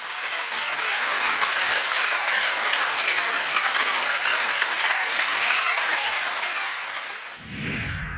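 Audience applauding steadily, dying away near the end as a low swell comes in.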